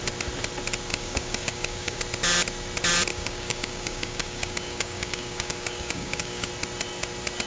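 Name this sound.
electrical hum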